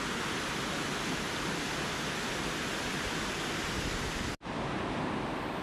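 Steady, loud rush of a waterfall's water pouring over a rock lip and crashing into the gorge below. It cuts out for an instant about three-quarters of the way through, then resumes.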